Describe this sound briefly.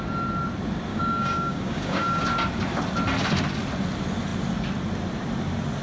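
Heavy diesel engine of a Terex RH170 hydraulic mining shovel running steadily under load as it digs and loads a haul truck.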